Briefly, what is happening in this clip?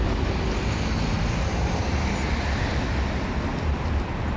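Steady low rumble of urban outdoor background noise, with a fainter hiss above it and no distinct events.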